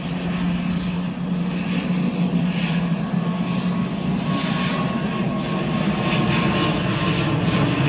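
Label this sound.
turboprop airplane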